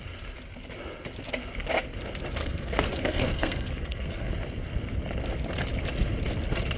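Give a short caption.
Mountain bike rolling down a rough dirt singletrack: a steady low rumble of tyres on dirt with scattered clicks and knocks of the bike rattling over bumps and small steps, picked up by the rider's action camera.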